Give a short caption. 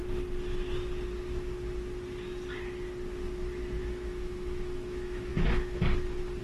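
A steady hum held at one pitch.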